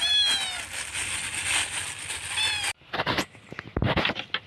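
Two short falling cat meows over a steady noisy background. After a sudden break about three seconds in, a run of irregular knocks and clatters as cats bat at a cut-open plastic bottle with a kitten inside.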